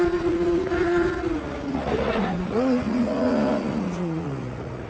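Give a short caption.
Sport motorcycle engine pulling hard.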